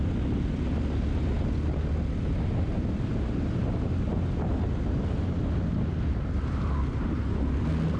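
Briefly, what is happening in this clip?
Racing kart's Briggs & Stratton LO206 single-cylinder four-stroke engine running at speed, heard onboard.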